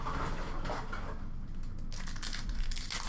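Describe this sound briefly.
Trading-card packs being opened by hand.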